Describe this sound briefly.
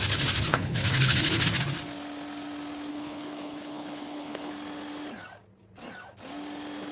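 Stiff plastic hand brushes scrubbing a wet, soapy rug: fast, dense scratching with a few brief pauses.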